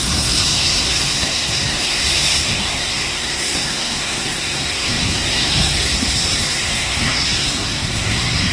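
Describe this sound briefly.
GWR 2800 class 2-8-0 steam locomotive working a train of coaches away, with a steady rush of hissing steam and exhaust.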